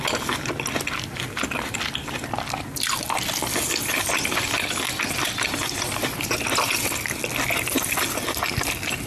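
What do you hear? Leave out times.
Close-miked eating: wet chewing and lip smacking on sauce-covered lobster and king crab meat, with many small sticky clicks and squelches of the thick seafood sauce.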